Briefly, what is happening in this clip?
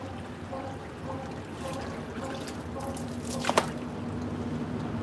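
Water running from a garden hose, splashing onto wet concrete and over a dog's legs during a bath.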